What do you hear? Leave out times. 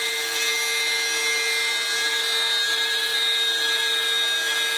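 Parkside PRSA 20-Li A1 cordless rotary cutter running with a steady high whine as its router bit cuts through 6 mm plywood.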